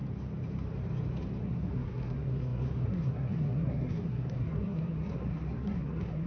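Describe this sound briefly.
A steady low mechanical hum, with faint light clicks of metal fittings being handled and turned by hand.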